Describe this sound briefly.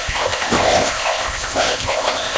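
Water splashing and sloshing as Labrador retrievers swim and paddle in a pool, with wind rumbling on the microphone.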